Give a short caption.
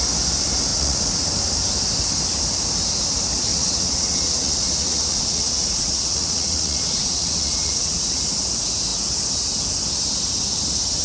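Steady, high-pitched chorus of summer insects.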